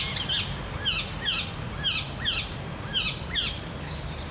Kievitslaan, Rotterdam, Netherlands - Birds
A few birds on a sunny winter Sunday. Recorded with zoom H8